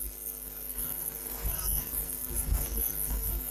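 Steady electrical mains hum in the recording, a stack of constant low tones, with a few soft low thumps scattered through it.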